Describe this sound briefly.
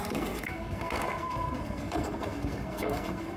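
Plastic clicks and knocks as a coffee vending machine's mixing bowl is handled and fitted onto its mount: several sharp taps.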